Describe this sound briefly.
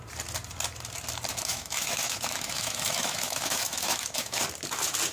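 Clear plastic jewellery packet crinkling as it is handled, in irregular rustles and small crackles.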